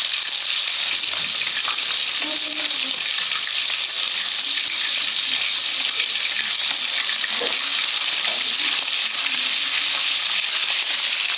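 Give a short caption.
Marinated pork tongue slices frying in hot oil in a steel wok: a loud, steady sizzle that starts suddenly as the first piece goes in.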